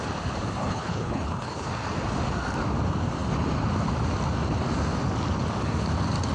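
Strong wind buffeting the microphone, with choppy lagoon water lapping and breaking in small waves over a shallow sandbar.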